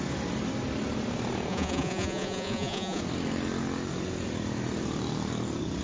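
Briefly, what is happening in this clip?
Several quarter midget race cars with single-cylinder Briggs & Stratton Animal engines running laps on a dirt oval, the engine pitch rising and falling again and again as cars come past and go around.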